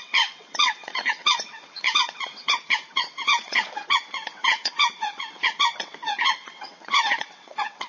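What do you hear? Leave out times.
Eurasian coots calling with short, sharp, repeated notes.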